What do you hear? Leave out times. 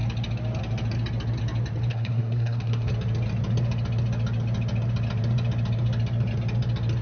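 Traditional roadster hot rod's engine idling steadily at close range, a constant low exhaust note with no revving.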